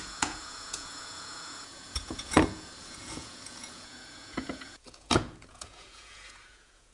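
A series of sharp knocks and clinks of kitchen utensils against pots and dishes. The loudest comes about three quarters of the way through, where a chef's knife cuts down through a crumb-coated dumpling onto a wooden cutting board.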